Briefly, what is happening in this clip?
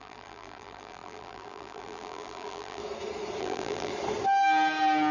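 Indian Railways EMU electric local train approaching, its running noise swelling steadily.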